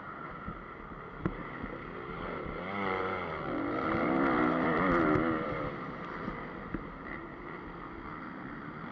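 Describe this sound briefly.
2014 Honda CRF250's single-cylinder four-stroke engine revving up and down as it is ridden hard through a motocross track, heard close up from the rider's helmet. A few sharp knocks come through.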